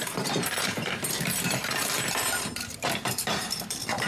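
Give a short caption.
Glassware and dishes clattering and clinking on a metal tray.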